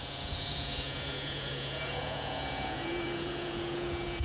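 SCM sliding-table circular saw running at speed while it crosscuts a small wooden panel, a steady machine drone whose cutting noise grows from about two seconds in. A single sharp knock comes near the end.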